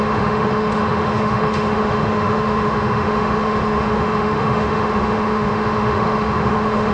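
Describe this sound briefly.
Welding machine running with a steady electrical hum and fan noise, with a few faint clicks now and then.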